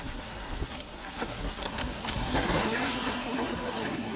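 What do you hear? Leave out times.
Ibis Ripmo AF mountain bike rolling fast down a dirt singletrack: knobby tyres humming and crunching over the trail.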